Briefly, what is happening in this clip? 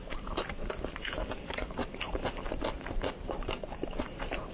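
Close-miked eating of shell-on prawns: a rapid run of crunching and cracking from chewing and breaking the shells.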